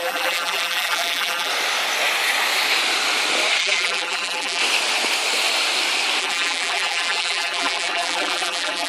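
Steady rushing of wind and sea water on an open-air microphone, with a brief rub of a finger against the camera about three and a half seconds in.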